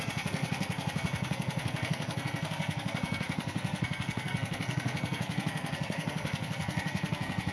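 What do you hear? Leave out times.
Engine of the LifeTrac II, an open-source hydraulic-drive tractor, running steadily as it is driven.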